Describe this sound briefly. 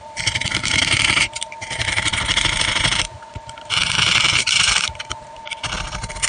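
A thin metal scraper working around a phone's plastic midframe, scraping residue off it in short, irregular strokes with sharp clicks as the tool knocks against the frame. A faint steady hum runs underneath.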